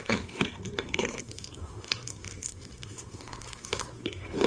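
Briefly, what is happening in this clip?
Close-miked chewing of sushi.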